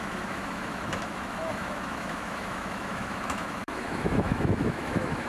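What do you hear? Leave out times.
Fire engine's diesel engine idling, a steady hum.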